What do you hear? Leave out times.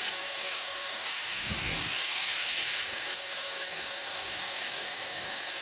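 Angle grinder with an abrasive disc grinding plug welds flush on sheet steel.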